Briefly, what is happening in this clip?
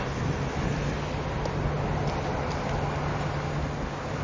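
A heavy engine drones steadily under a rushing noise, with a few faint scattered ticks.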